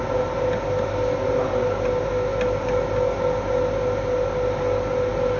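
Steady machine hum with a constant mid-pitched tone that does not change.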